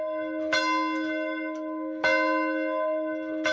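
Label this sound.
church bell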